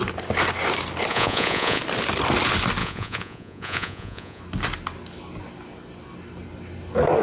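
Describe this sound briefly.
A cardboard Lego box is torn open by its tab, and the clear plastic bags of bricks and the paper inside crinkle as they are pulled out, with scattered light clicks and taps.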